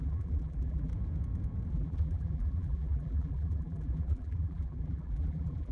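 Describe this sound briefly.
Cabin noise of an Airbus A319 taxiing: a steady low rumble of the jet engines at idle thrust and the rolling airframe, with a faint high whine above it.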